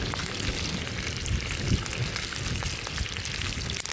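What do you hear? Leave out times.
Beef steaks sizzling and frying in a wide pan over an open wood fire.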